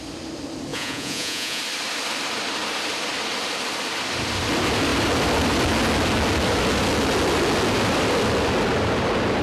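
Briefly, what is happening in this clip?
RD-107A kerosene and liquid-oxygen rocket engine firing on a test stand.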